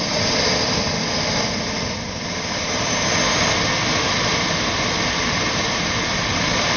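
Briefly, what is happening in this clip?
King Tech K-80 micro turbojet engine running loud: a jet rush with a thin, high whine on top.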